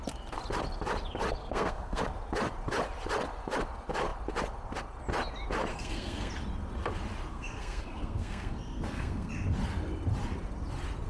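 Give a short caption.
Footsteps on rough ground and scattered knocks and rustles as belongings are handled and lifted out of a van.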